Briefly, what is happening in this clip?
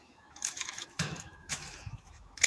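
Hand pruning shears (secateurs) snipping through peach tree branches: about ten sharp snips at irregular intervals.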